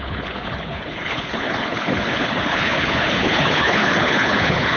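Breaking surf: small waves' whitewater rushing close by, growing louder about halfway through as a wave breaks past.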